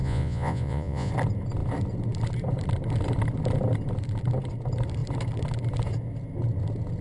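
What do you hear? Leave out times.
Jeep Grand Cherokee engine running under load as it is driven hard over a rough dirt off-road track, heard from inside the cabin, with steady engine drone and frequent knocks and rattles from the body and interior over the bumps.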